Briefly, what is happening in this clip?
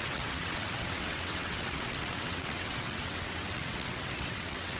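Rushing water of the creek in the canyon below.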